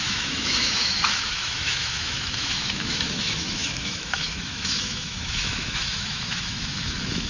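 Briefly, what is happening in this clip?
Bacon sizzling in a stainless steel frying pan with a little added oil, crackling steadily, with occasional clicks of a metal fork turning the rashers against the pan.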